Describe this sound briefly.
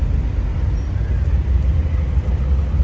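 Steady low rumble of road traffic.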